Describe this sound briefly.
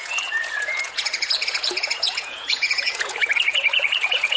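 Small songbirds singing in varied phrases of chirps, fast stuttering trills and short whistles, one phrase after another, over a steady trickle of running water.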